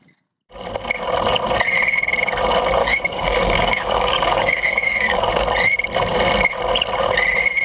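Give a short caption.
Railway velocipede running along steel rails, heard close up from the machine itself: a loud rattle of iron wheels and gear drive.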